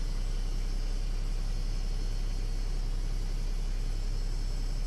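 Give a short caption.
Heavy truck's Mack 12-litre diesel engine idling steadily, with a strong low rumble that holds even throughout.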